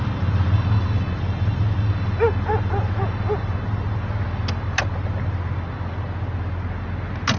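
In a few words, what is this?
car engine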